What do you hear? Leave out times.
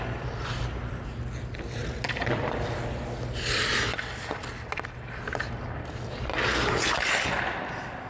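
Hockey skate blades carving and scraping on rink ice in several hissing bursts.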